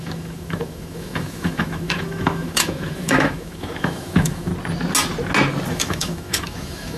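Scattered small clicks and taps from handling small plastic model parts and hand tools at a workbench. A few sharper, louder clicks fall in the middle of the stretch.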